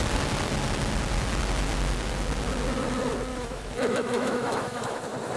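Honey bees buzzing over a dense, noisy background with a low rumble that drops away about three and a half seconds in.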